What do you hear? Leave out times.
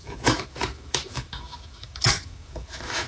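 Cardboard jigsaw puzzle pieces sliding, tapping and being pressed together on a hard tabletop.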